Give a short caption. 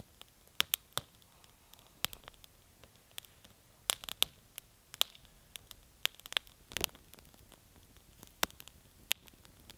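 Campfire of split kindling crackling and popping as it burns.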